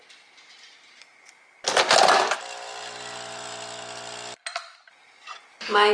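Nespresso capsule coffee machine brewing: a loud clunk about one and a half seconds in, then the pump hums steadily for about two seconds and cuts off suddenly, followed by a short click.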